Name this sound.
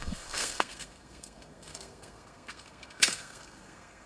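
reeds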